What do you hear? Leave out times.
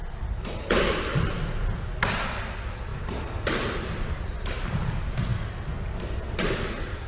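A squash rally.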